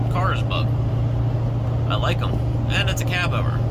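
Steady low drone of a car's road and engine noise heard from inside the cabin while driving on the highway, with a voice talking briefly three times over it.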